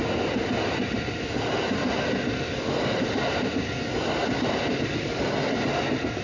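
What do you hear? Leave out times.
Kintetsu 8600 series and 1026 series electric train, ten cars, passing close by: wheels clattering in repeated pairs over rail joints as car after car goes past.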